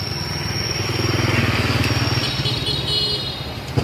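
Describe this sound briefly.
Motor vehicle engine running.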